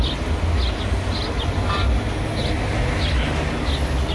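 A small bird chirping repeatedly, short high chirps about twice a second, over a steady low rumble.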